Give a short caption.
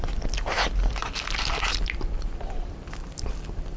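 Close-miked eating of a soft mango crepe cake: chewing and biting mouth sounds with scattered clicks. A fork cuts into the cake's soft layers.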